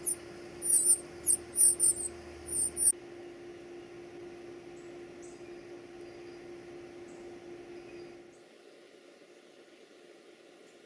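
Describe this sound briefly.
Northern cardinal nestlings begging at feeding time: short, very high, thin peeps repeated in scattered bursts.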